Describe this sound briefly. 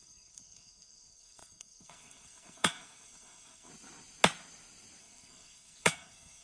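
Sharp strikes of a hand tool on wood, about a dozen in uneven groups through the first two-thirds, over a steady high chirring of crickets and other insects. Fainter small clicks follow.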